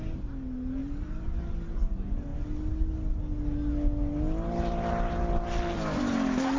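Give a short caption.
A drift car's engine revving hard, its pitch climbing, holding and falling again and again as the car is driven sideways, with tyres squealing through the slides.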